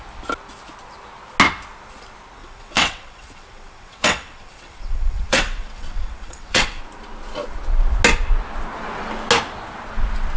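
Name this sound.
hammer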